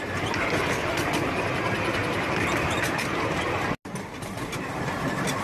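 Narrow-gauge steam train running along the track, heard from on board: a steady rumble and rattle of the moving train. There is a brief break about three and a half seconds in.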